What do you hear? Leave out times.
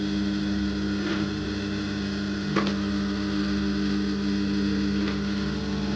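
Typical industrial sewing machine switched on and idling, its motor giving a steady hum while no stitching is done.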